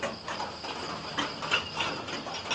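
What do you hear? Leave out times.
Insects chirring steadily at a high pitch, with scattered light ticks and taps over it.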